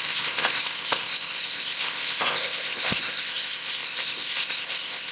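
Chopped onions sizzling in hot oil in a non-stick frying pan as they are stirred with a spatula, a steady frying hiss with a few light ticks of the spatula against the pan.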